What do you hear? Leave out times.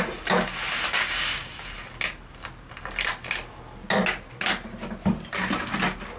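Handling sounds at a ceramic bowl: a small plastic food packet rustling and dry food being shaken out of it into the bowl, with irregular clicks and clinks against the bowl.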